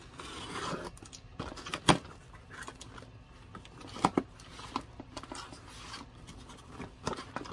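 A cardboard shipping box being opened and its contents handled: rustling and crinkling of packaging with scattered sharp clicks and taps, the sharpest about one and a half seconds in.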